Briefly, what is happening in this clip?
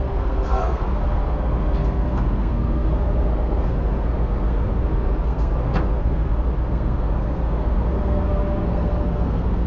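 Steady, loud rumble and hum of a ship's running engines carried up the exhaust uptakes inside the funnel casing, with a few sharp metallic clicks over it.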